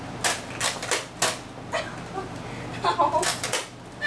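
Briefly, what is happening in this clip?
Nerf dart blaster being fired and cocked.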